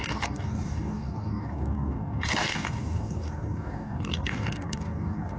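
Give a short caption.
Water splashing and sloshing as a snook held by a lip gripper is released beside a kayak.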